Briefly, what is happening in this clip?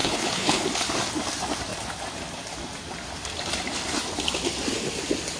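Dogs splashing and wading through a fast-flowing, rain-swollen creek: irregular splashes of their legs in the water over the steady rush of the flowing stream.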